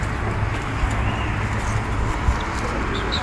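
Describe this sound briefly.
A small bird chirping.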